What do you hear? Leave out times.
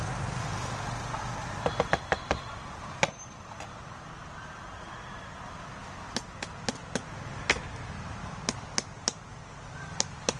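Cleaver chopping the green husk off a young coconut: irregular sharp chops and knocks.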